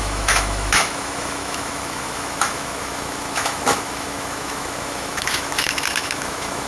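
Scattered light clicks, several close together about five and a half seconds in, over a faint steady hiss. A low hum cuts off about a second in.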